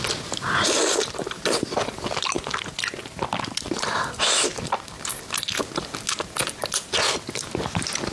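Close-miked eating: crispy fried food being pulled apart and bitten, with many sharp crunches and chewing clicks. Three louder, longer bursts come about a half, four and seven seconds in.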